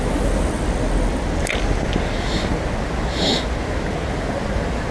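A cast with a spinning rod and reel: a single sharp click about one and a half seconds in, then a short, softer rasp near the middle, over a low steady outdoor background.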